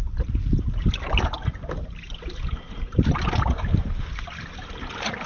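Wind buffeting the microphone in an uneven low rumble, with small waves lapping and slapping irregularly against the boat's hull.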